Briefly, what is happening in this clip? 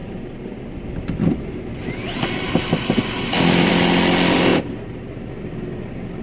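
Cordless drill-driver driving a screw into a plastic car door trim panel.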